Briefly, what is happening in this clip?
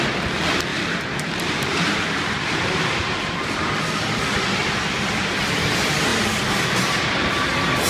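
A pack of motocross bikes racing around an indoor arenacross dirt track, their engines revving together without a break, heard inside the arena.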